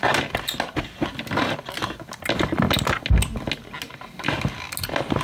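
Large plastic Tyrannosaurus rex toy being handled and walked across a hard floor: irregular plastic clicks, taps and rustles, with one heavier low thump a little past halfway.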